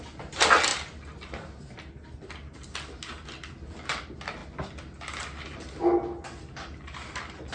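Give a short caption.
A litter of bullmastiff puppies playing: scattered knocks, scuffles and rustles of paws and toys on a hard floor, coming in uneven clusters.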